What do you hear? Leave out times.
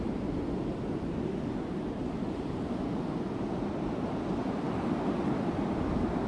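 Wind buffeting the microphone over the wash of the open sea, a steady rushing noise that swells in gusts and eases off.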